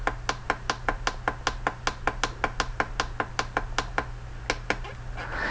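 Rapid, evenly spaced clicking of the FrSky Taranis Plus radio's plastic menu buttons, about six presses a second, stopping about four and a half seconds in: stepping through the multiprotocol module's protocol list. A faint low hum sits under the clicks.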